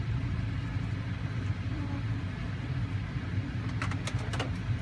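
Steady low machine hum, like a running vehicle engine, inside a van. A few light metallic clicks about four seconds in as metal dental hand instruments are handled.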